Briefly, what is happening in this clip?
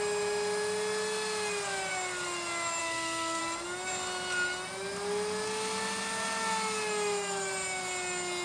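Lathe motor running, spinning a home-made eccentric chuck built from a pipe floor flange, with a steady whine whose pitch sags and recovers several times.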